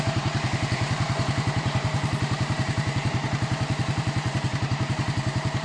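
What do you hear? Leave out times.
ATV engine idling steadily, with an even, fast throb.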